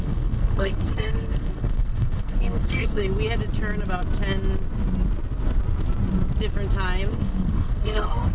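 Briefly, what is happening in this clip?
Steady low rumble of a car's engine and tyres, heard from inside the cabin while driving. Voices come and go over it several times.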